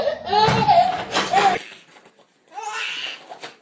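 A baby's high-pitched squeals and laughs in short cries that bend up and down in pitch. The low room hum cuts off abruptly about two seconds in, and one more rising squeal follows soon after.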